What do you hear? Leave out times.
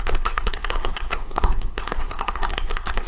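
Fast, continuous typing on a Womier WK61 60% mechanical keyboard with lubed Outemu red linear switches, PBT pudding keycaps and a steel plate with tape mod and foam dampening.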